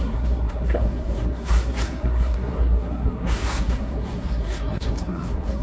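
Damp cloth wiping and rubbing the plastic cyclone and dust bin of a Dyson V7 cordless vacuum, a few short, soft scrubbing strokes.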